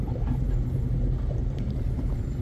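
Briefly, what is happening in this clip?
Jeep engine running steadily with a low drone while driving, with scattered light knocks and rattles.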